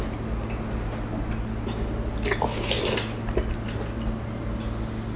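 Close-up eating: a person biting and chewing a soft piece of fatty pork belly. Two louder bursts of eating noise come about two seconds in and again near the end.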